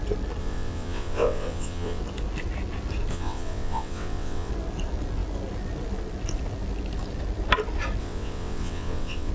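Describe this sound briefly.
Close-miked chewing and biting of a mouthful of meatball soup with noodles and rib meat, with many short wet clicks and smacks scattered throughout.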